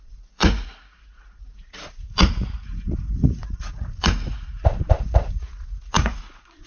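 Hammer blows: about seven sharp knocks at irregular intervals, with a quick run of three a little past four and a half seconds in.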